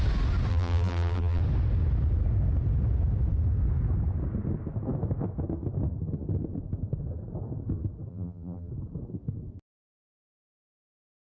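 Aftermath of a large explosion: a deep rumble whose upper hiss fades over several seconds, leaving a low rolling rumble with scattered crackles. It cuts off suddenly about nine and a half seconds in.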